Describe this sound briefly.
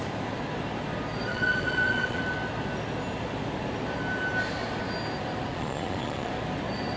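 Steady city street traffic noise.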